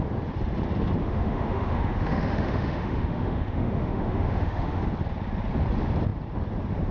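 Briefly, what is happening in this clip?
Yamaha XT660Z Ténéré's 660 cc single-cylinder four-stroke engine running steadily at low speed, heard from the saddle together with road noise from the slow-moving traffic alongside.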